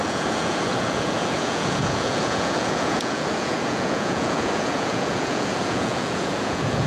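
Steady hiss of surf washing on a beach, with wind rumbling on the microphone and gusting harder near the end. A single brief, faint high tick about three seconds in.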